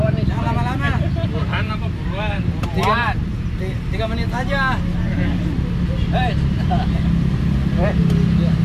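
Indistinct voices talking in the background over a steady, low mechanical rumble like an engine running nearby.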